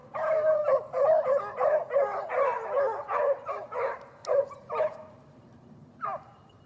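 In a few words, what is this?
hounds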